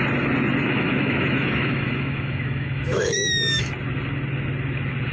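A young kitten gives one short, high, slightly falling meow about three seconds in, over a steady background hiss and low hum.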